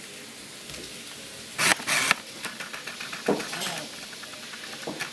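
Puppies play-wrestling on a hardwood floor: scrabbling claws and small clicks, with loud scuffling bumps a little over one and a half seconds in and a short dog vocalisation about three and a half seconds in.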